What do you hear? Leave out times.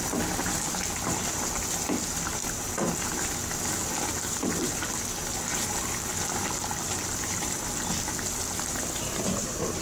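Chicken adobo simmering in its sauce in a frying pan, a steady bubbling sizzle. Several knocks and scrapes.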